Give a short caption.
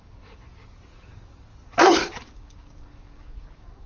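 Rottweiler barking at a skateboard: single loud barks at irregular intervals, about a dozen over the half minute, some coming in quick pairs.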